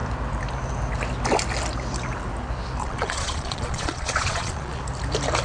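A hooked crucian carp splashing and thrashing at the water's surface in irregular bursts as it is played toward the landing net. A steady low hum runs underneath.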